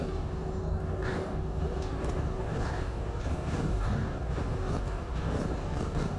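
Polaris Scrambler 1000 XP quad's twin-cylinder engine running steadily at low revs as it creeps slowly down a steep, muddy slope, with scattered knocks from the rough ground.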